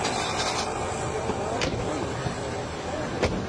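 A car door slamming shut with one sharp bang about three seconds in, over steady outdoor background noise; a lighter knock comes about one and a half seconds in.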